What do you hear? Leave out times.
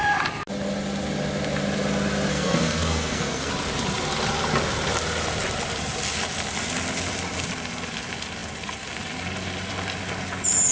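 Engine of a loaded dump truck labouring up a muddy dirt track, with other vehicles' engines behind it and the revs rising and falling.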